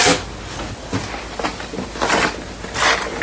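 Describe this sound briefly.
Adhesive vinyl print being peeled off a painted wall.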